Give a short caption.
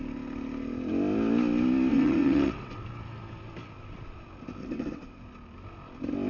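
Enduro dirt bike engine heard from on board while riding a trail, running at part throttle with repeated bursts of revving as the throttle is opened, the pitch rising and falling.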